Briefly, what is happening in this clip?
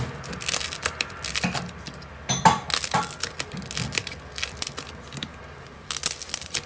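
Hands kneading and pulling apart stiff, crumbly clay-like slime, giving dense crackling and tearing sounds.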